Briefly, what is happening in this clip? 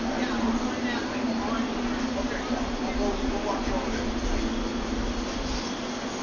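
MBTA Red Line subway train standing at the platform.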